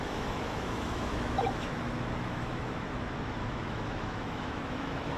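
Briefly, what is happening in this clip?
Steady city street ambience: the even hum and hiss of nearby road traffic.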